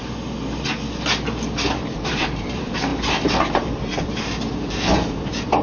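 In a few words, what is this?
excavator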